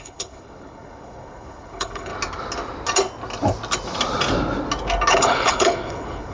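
A bolt and washer being fitted through a pressure-washer trolley chassis and screwed up: irregular clicks and knocks of metal parts and a hand tool, sparse at first and busier from about one and a half seconds in.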